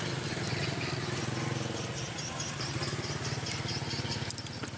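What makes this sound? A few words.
vehicle engine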